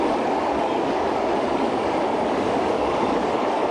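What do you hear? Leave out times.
Diesel-hauled freight train of hopper wagons passing close by, the wagons rumbling and clattering over the rail joints.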